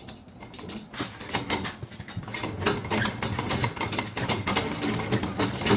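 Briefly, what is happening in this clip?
Steel crane-mount parts clanking and knocking as they are handled and set down on a concrete floor: scattered sharp metal clanks.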